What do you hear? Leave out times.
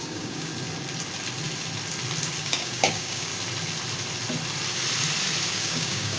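Onions, ginger-garlic paste and diced tomatoes frying in hot ghee in a non-stick pan, sizzling steadily as they are stirred with a spatula.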